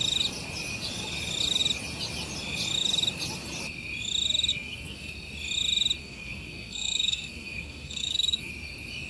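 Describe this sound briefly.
Outdoor nature ambience.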